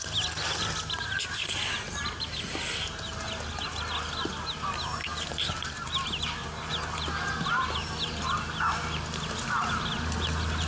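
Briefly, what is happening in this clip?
Ducklings peeping: many short, high cheeps through the whole stretch, over a low steady hum.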